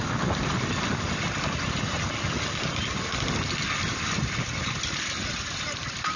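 Bicycle rolling fast on asphalt: wind buffeting the microphone over the hum of the tyres, with one sharp click near the end.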